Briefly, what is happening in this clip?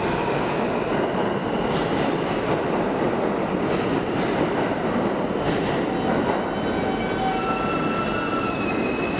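A New York City Subway R160 train running along the tracks through a station, with a steady loud rumble of wheels on rail.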